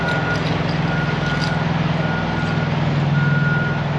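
A truck's reversing alarm beeping about once a second, each beep about half a second long, over the steady running of a semi truck's diesel engine.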